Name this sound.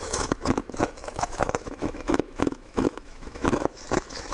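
ice chewing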